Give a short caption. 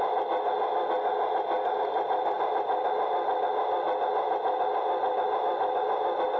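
LGB G-scale model Mallet steam locomotive's electric drive motor and gearing whirring steadily as it runs along the track, heard from inside its cab.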